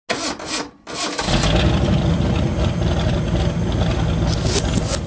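A car engine starting: a short burst of sound, a brief pause, then the engine catching about a second in and running loudly and steadily.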